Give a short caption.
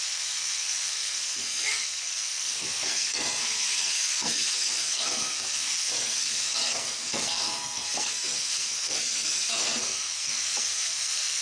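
Sliced onions and spice paste sizzling in hot oil in a wok, with a steady hiss.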